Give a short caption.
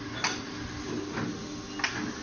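Rotary PVC shoe injection molding machine running with a steady hum, with sharp metallic clanks as the steel shoe molds are opened and closed by hand at the loading station.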